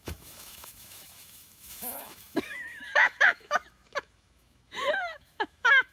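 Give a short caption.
A few soft hoof thumps from a young goat on straw.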